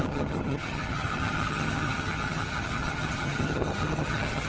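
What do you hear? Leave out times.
Hampton Bay HBT120A 12,000 BTU window air conditioner running under test, its Sanyo rotary compressor and GE fan motor giving a steady hum and whir with a high whine over it. The fan motor's bearings are worn out.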